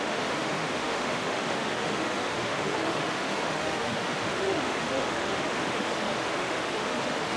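Steady, even rushing noise with no distinct events, of the kind made by running water or wind.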